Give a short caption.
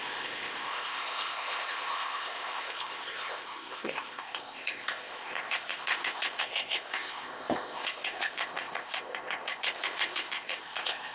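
Kitchen food-preparation sounds.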